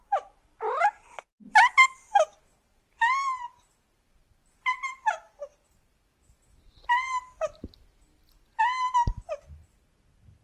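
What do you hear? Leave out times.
A cat meowing over and over in short, rising-and-falling meows.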